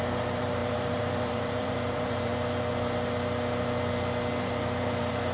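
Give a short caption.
Arjes VZ 950 Titan shredder running steadily while shredding mattresses: a constant heavy machine drone with several steady hum tones, unchanging in level.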